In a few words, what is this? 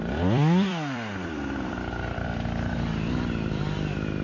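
chainsaw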